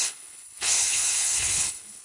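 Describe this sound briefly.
Compressed-air tyre inflator with a dial gauge hissing in three bursts at the valve of a quad bike tyre, setting it to 20 psi.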